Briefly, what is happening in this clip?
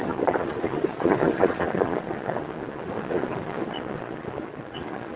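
A 4x4 vehicle driving on a rough dirt road.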